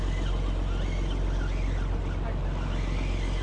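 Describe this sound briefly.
A boat's motor runs steadily under way, a heavy low rumble mixed with wind buffeting the microphone and water rushing past the hull.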